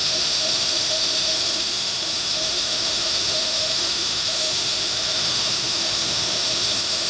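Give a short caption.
Belt grinder running while knife handle scales are ground against the abrasive belt: a steady motor hum under the hiss of the belt on the material. The tone changes abruptly several times as different shots are cut together.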